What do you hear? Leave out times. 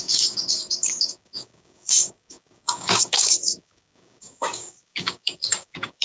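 Computer keyboard typing: irregular runs of key clicks in short bursts with pauses between them.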